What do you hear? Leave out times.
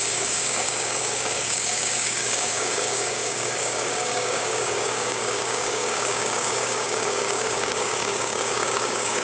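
Small lapidary saw's blade cutting into a quartz crystal: a steady motor hum under a grinding noise with a bright high edge.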